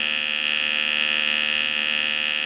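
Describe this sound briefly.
TIG welding arc from a Canaweld TIG AC/DC 201 Pulse D running in pulse mode on thin steel: a steady, high-pitched electrical buzz with no break.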